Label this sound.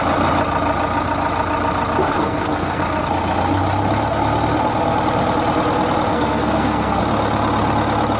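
truck engine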